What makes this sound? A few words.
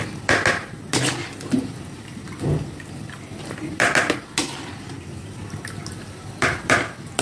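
strainer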